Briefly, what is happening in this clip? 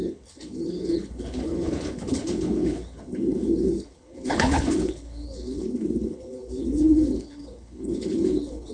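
Domestic pigeons cooing in low, repeated phrases, with faint high peeps from squabs begging as they are fed. A few brief rustling noises break in.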